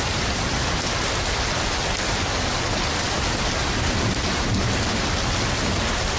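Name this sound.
rain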